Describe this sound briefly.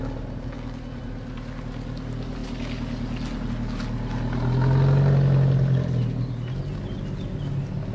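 Alfa Romeo Mole Costruzione Artigianale 001's turbocharged four-cylinder engine and exhaust running at low revs as the car pulls away slowly.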